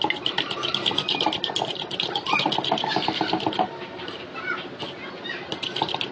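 Beaten egg being whisked with a fork in a bowl, the tines clicking rapidly against the bowl's side. The clicking stops a little over three and a half seconds in, giving way to a few lighter taps.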